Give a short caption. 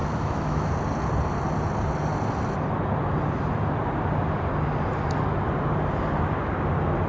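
Fishing trawler's diesel engine running steadily, a low hum with the outdoor air noise of the harbour.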